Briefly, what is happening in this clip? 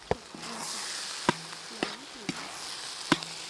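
Diced vegetables and egg stir-frying in a metal wok: a spatula scrapes and knocks against the pan over a sizzle.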